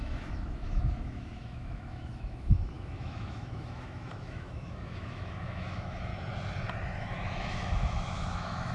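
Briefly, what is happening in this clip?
100cc engine and propeller of a giant-scale Yak 55M RC aerobatic plane running throttled back on its landing approach. The sound grows steadily louder as the plane comes in, its pitch shifting up and down.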